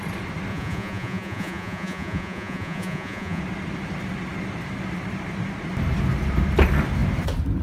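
Steady hum of a Boeing 777-300ER's cabin after landing, with a faint high steady tone over it. About two-thirds of the way in, it gives way to a louder low rumble, with two sharp knocks near the end.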